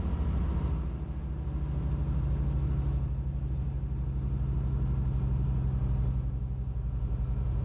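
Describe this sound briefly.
Heavy-haul semi truck's diesel engine running under load, with a low, steady note whose pitch steps up and down several times.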